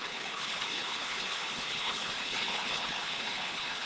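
Food processor running steadily with an even whir as it grinds toasted sesame seeds and olive oil into tahini.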